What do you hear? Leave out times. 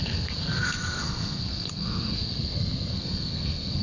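A steady high-pitched drone of insects (crickets or cicadas) over a low rumble.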